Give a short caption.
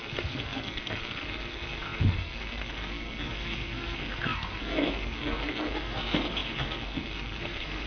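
Puppies playing on a tiled floor: scattered light taps and scuffles over a steady background hiss.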